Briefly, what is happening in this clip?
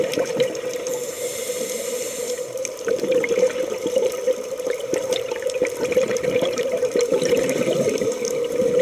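Scuba diver breathing through a regulator underwater.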